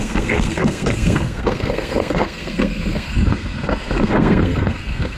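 Mountain bike rolling fast down a rocky dirt trail: tyres rumbling over rock and dirt, and the bike rattling and knocking over the bumps.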